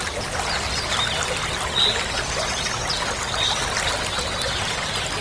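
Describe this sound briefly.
Water pouring in a thin, steady stream from a small pipe into a miniature cement tank, fed by a battery-powered mini water pump.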